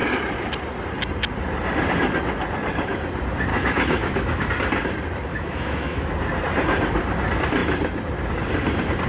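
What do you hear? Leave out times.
Freight train of covered grain hopper cars rolling past close by.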